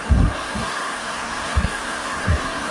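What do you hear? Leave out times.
Heat gun blowing steadily while heating the crank bearing pocket of a chainsaw crankcase, so the case expands and the bearing can be tapped out.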